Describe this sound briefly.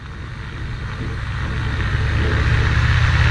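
Jacobs R-755-B2 seven-cylinder radial engine on a 1959 Cessna 195B, running steadily.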